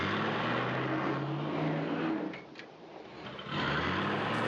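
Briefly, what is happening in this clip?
A car engine revving up.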